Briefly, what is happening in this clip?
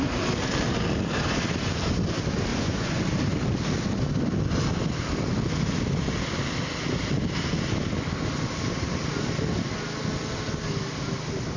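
Steady wind rushing over the microphone of a motorcycle riding in the rain, with the motorcycle's engine and road noise beneath it.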